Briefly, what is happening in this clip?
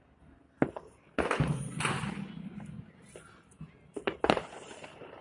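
Fireworks and firecrackers going off.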